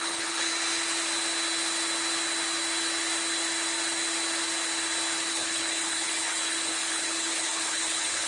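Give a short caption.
Cordless drill boring a small pilot hole into a motorcycle handlebar.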